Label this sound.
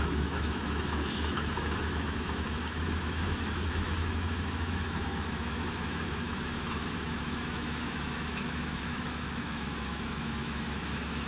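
excavator engine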